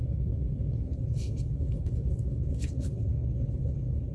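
A vinyl LP in a clear plastic outer sleeve being handled and turned over, giving a few brief crinkles of the plastic, over a steady low room hum.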